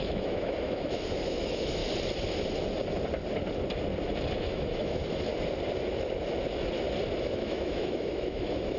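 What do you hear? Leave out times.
Steam locomotive 33-037, a class 52-type 2-10-0, running through a long tunnel as heard from the footplate: a loud, steady roar of the locomotive and its wheels.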